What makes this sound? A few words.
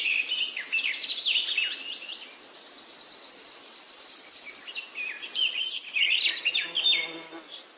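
bird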